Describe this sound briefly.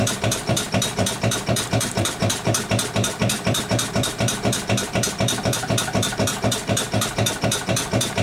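Home-built horizontal single-cylinder model diesel engine (20 mm bore, 44 mm stroke), converted from a hot bulb engine to true compression ignition, running steadily with an even, rapid beat of firing strokes.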